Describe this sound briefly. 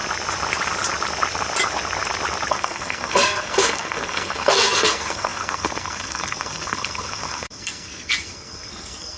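Mango fish curry bubbling at a rolling boil in an iron pan over a wood fire.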